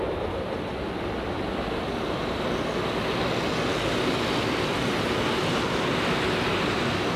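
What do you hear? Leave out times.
Boeing 777-300ER's twin GE90 turbofan engines at takeoff power, a loud, steady jet noise through the takeoff roll and climb-out.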